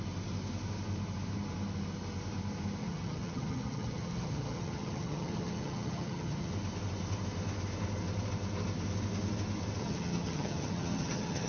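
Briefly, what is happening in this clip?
Tractor-mounted combine harvester (Balkar B525 on a New Holland 5620 tractor) running steadily under load while cutting and threshing wheat: a loud, even engine hum with the threshing machinery's whirr.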